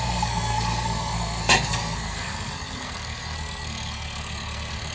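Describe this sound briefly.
2018 JCB 3DX backhoe loader's diesel engine running steadily.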